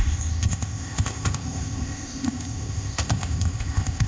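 Typing on a computer keyboard: irregular key clicks, one louder click about one and a half seconds in.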